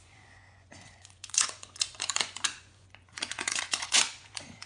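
The wrapper of an LOL Surprise ball crinkling and tearing as it is peeled open by hand, in several crackly spells that begin about one and a half seconds in.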